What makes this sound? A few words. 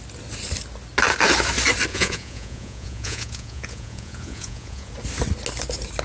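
rustling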